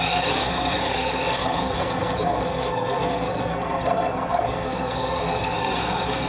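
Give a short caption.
A wood lathe runs with a steady motor hum while hand turning tools cut a spinning cocobolo pen blank, giving a continuous rough shaving hiss.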